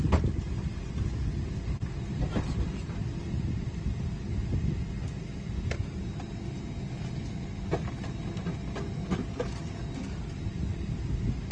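Steady low rumble of the cabin noise inside a Boeing 777-300ER airliner, with a few light clicks scattered through it as the seatback entertainment touchscreen is tapped.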